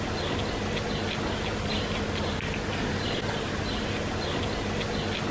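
White paint marker nib scratching on kraft-paper card in short, light strokes, several a second, over a faint steady room hum; one sharp click about two and a half seconds in.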